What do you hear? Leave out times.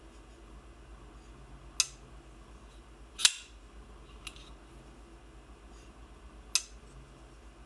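Shirogorov F95R19 titanium frame-lock flipper knife, its blade snapping open and shut in the hand: sharp metallic clicks. Three are loud.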